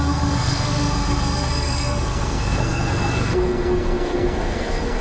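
Loud train passing on the tracks above the creek, its wheels squealing in several steady high tones over a continuous low rumble. The squeal tones shift abruptly about three and a half seconds in.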